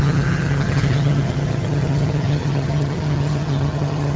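A motor vehicle's engine running close by, growing steadily fainter as it moves off.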